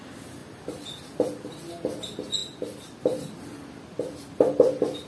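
Whiteboard marker writing on a whiteboard: a run of short, irregular scratching strokes with brief high squeaks, starting about a second in and growing busier near the end.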